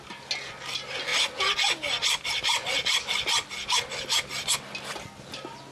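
Hand saw cutting through the horn bone at the base of a calf's horn during dehorning: quick rasping back-and-forth strokes, about four a second, getting louder and then stopping about four and a half seconds in.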